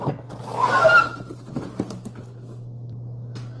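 Large cardboard box being cut open and handled: a loud scraping rasp of cardboard with a slight squeak about half a second in, then light knocks and rustles as the flaps are opened.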